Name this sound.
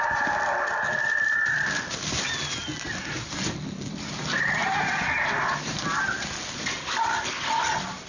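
puppy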